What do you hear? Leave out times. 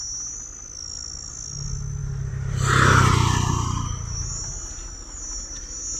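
Insects chirring steadily in a high, wavering drone.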